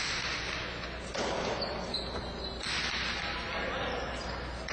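Jai-alai pelota cracking against the fronton walls during a rally: four sharp hits about a second and a half apart, each ringing on in the hall's echo.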